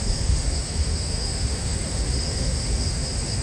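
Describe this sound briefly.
A steady, high chorus of insects in a rice paddy, with gusts of wind rumbling on the microphone underneath.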